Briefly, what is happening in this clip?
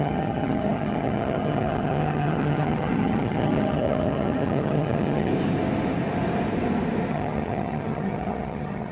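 Trenord double-deck electric suburban train running along the platform. A wheel-and-track rumble sounds under a whine from the electric motors, which climbs slowly in pitch in two overlapping tones.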